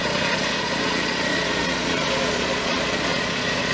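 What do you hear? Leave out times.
Engine-driven swing-blade portable sawmill running steadily, its circular blade cutting through a log.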